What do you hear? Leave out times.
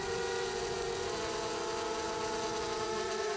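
Whine of a ZMR250 mini quadcopter's brushless motors and propellers, recorded by its onboard camera: several tones beating against one another over a hiss of air.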